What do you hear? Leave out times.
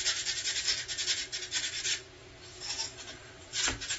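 Wet sandpaper rubbed in quick, short back-and-forth strokes over the plastic body of a 1/25-scale model car, sanding down a sink mark.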